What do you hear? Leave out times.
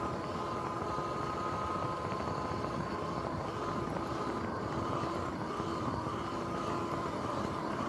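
Sur-Ron X electric dirt bike under way: a steady whine from its motor and drive over wind and tyre noise.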